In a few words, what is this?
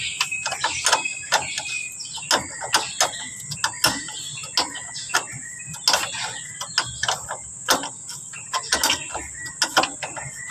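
ratchet wrench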